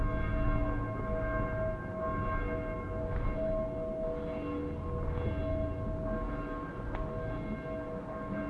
Franciscans chruch, Przemyśl, Poland - (74 BI) Bells on Christmas eve
Binaural recording of bells in the evening of first Christmas day.
Recorded with Soundman OKM on Sony PCM D100.